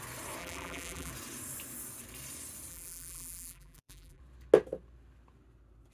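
Aerosol cleaner spraying in a steady hiss for about three and a half seconds, then stopping. A sharp knock follows just under five seconds in as the can is set down on the bench.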